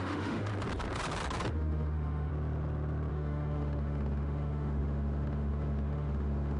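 Pit bike crash: a harsh scraping slide across the track for about the first second and a half, which cuts off suddenly. Then the pit bike's single-cylinder engine keeps idling steadily as the bike lies in the gravel.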